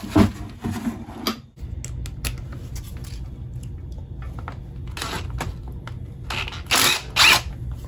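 Hands working on an ATV's wiring harness and ground wire: a few sharp clicks and knocks, then two short loud scraping rasps about half a second apart near the end.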